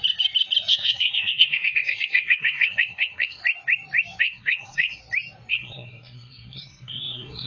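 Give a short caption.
Greater green leafbird (cucak ijo) singing canary-like phrases.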